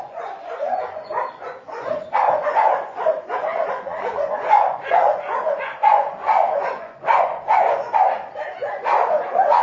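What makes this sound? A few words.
dog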